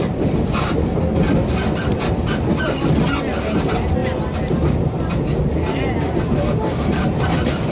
Sound effects > Other mechanisms, engines, machines
inside a train
people, railway, train